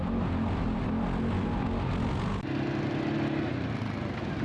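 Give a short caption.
CFMoto CForce ATV single-cylinder engine running as it is ridden over grass, its pitch rising and falling with the throttle. The sound changes abruptly several times where the shots cut.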